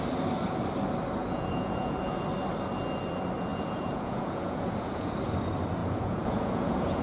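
Steady low rumble of a running machine with a faint constant hum and, for a couple of seconds, a thin high whine.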